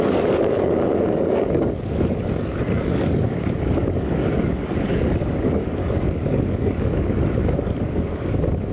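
Wind buffeting the microphone in a blizzard over the rumble of a train running away down the track. The louder part eases off after about two seconds, leaving steady wind noise.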